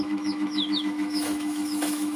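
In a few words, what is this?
chick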